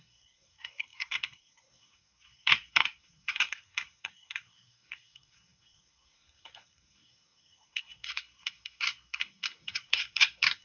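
Quick runs of small metal clicks and taps as the breaker contact strip (platino) and its lock nut are handled and adjusted on a homemade fish-stunner coil, in three or four bursts with short pauses between.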